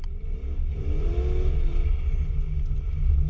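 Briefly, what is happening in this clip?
Toyota Cresta's engine heard from inside the cabin, revving up and dropping back over and over as the car accelerates and is driven hard on ice, over a heavy low rumble.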